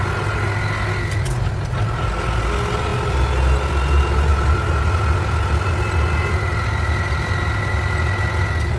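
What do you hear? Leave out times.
Truck engine running while driving, heard from inside the cab.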